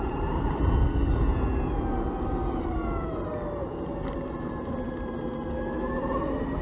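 BMW CE 04 electric scooter's motor whining, several tones together that fall in pitch through the middle and climb again near the end as road speed changes, over low wind rumble on the microphone.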